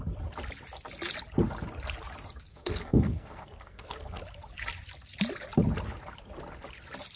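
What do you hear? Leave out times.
Paddle strokes from a small plastic rowing boat (sampan) being paddled by hand.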